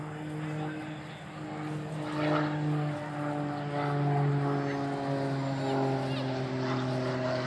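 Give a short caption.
Propeller aerobatic plane flying overhead.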